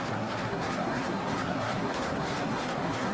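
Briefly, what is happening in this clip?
High-speed four-colour printer slotter die cutter for corrugated board running at production speed: a steady, dense machine noise with a fast, even rattle as the board sheets feed through.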